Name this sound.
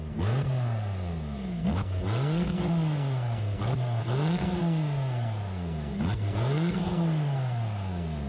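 car engine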